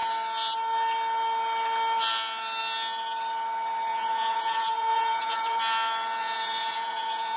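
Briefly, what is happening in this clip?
Jointer running with a steady high whine from its spinning cutterhead, while a board is fed across it. The knives cut in repeated spells of loud hissing as the wood passes over them.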